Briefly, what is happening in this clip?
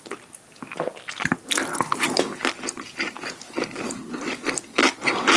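Close-miked chewing of crunchy food: dense, crackling crunches.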